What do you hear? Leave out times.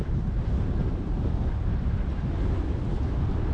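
Wind buffeting the microphone: a steady, heavy low rumble.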